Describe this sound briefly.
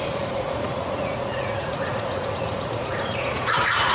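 Eastern wild turkey gobblers gobbling.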